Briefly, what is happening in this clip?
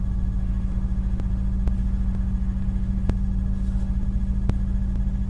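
Steady low electrical hum, like mains hum, with a few faint clicks.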